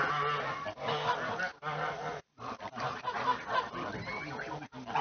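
Domestic geese honking and gabbling in a near-continuous run of calls, with a louder honk near the end.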